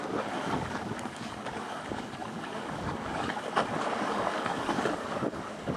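Wind buffeting the microphone on the deck of a sailing ship, with water rushing along the hull. A short knock about three and a half seconds in.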